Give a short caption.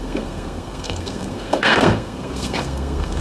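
Wire whisk stirring thick waffle dough in a glass bowl: wet, sticky squelching with irregular clicks and knocks of the whisk against the bowl.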